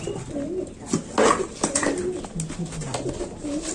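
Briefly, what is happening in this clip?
Pigeons cooing over and over.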